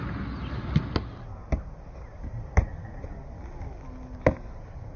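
Football being juggled with the feet and legs: about five separate dull touches of the ball at uneven gaps, over a quiet outdoor background.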